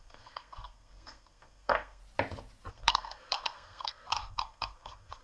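Small metallic clicks and taps as a rebuilt CLT V3 dripping atomizer is picked up and screwed onto a black resistance tester for an ohm check. Two louder knocks come about two seconds in, then a quick run of light clicks.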